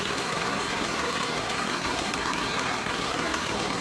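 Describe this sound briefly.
Small electric motor of a homemade miniature circular saw spinning its toothed metal blade with a loud, steady whir.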